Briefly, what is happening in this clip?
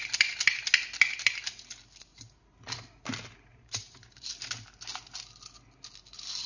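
Hard plastic toys and candy packaging being handled and knocked together: irregular clicks, taps and rattles with short pauses.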